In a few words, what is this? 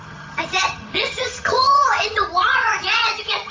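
water splash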